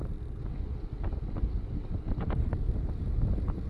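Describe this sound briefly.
Wind buffeting the microphone of a bicycle-mounted camera while riding on a paved road, as a steady low rumble.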